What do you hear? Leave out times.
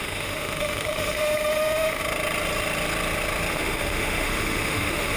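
Go-kart engine at racing speed, heard from a helmet-mounted camera, its revs rising and falling through the corners.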